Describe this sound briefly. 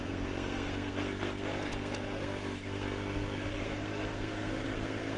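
2013 Honda Foreman 500 ATV's engine, fitted with an aftermarket HMF exhaust, running under load as the quad is ridden, its revs rising and falling with the throttle, along with knocks and clatter from rough ground.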